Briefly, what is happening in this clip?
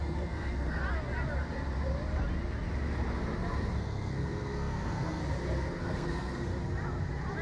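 Steady low rumbling noise with indistinct voices mixed in.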